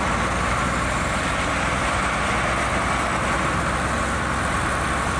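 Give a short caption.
Heavy diesel engine of earthmoving machinery running steadily.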